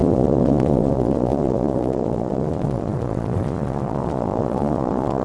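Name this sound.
rumble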